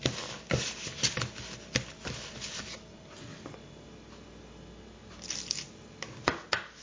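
Metal fork stirring and scraping crumbly spelt-flour and coconut-oil pie-crust dough in a plastic mixing bowl: a run of quick scrapes and clicks, a quieter stretch in the middle, then a few more sharp clicks near the end.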